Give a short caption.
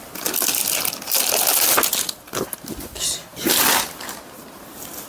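A lightweight brasso-print saree rustling and crinkling as it is unfolded and lifted out across a sheet, in three or four swishes.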